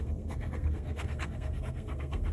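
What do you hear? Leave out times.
Handheld scratcher tool scraping the latex coating off a scratch-off lottery ticket in quick, irregular strokes, faint. The coating is gummy and a little hard to scratch.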